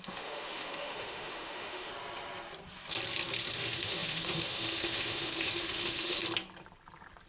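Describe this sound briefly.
Water from a sink tap running into a drinking glass as it fills.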